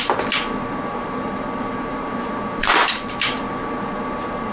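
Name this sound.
pellet pistol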